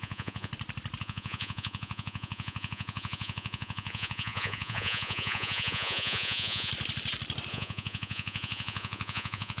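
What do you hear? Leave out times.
A small engine running steadily in the background, a rapid low putter, with a few sharp knocks on top.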